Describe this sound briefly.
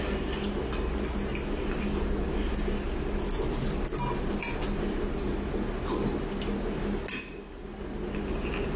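Metal forks and spoons clinking and scraping against ceramic bowls while eating, in scattered short clicks.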